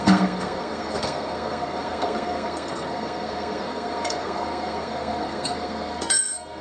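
Metal hand tools clinking and knocking on a steel mill table: a sharp knock about half a second in, a few lighter clicks, and a loud bright ringing clink near the end. Underneath runs the steady hum of a workshop heater.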